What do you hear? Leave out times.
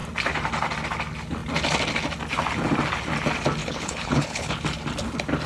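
Drink being shaken hard in a capped plastic shaker cup, liquid sloshing in uneven bursts.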